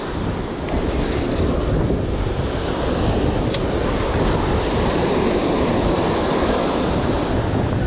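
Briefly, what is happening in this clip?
Surf breaking and washing up a sand beach, with wind buffeting the microphone.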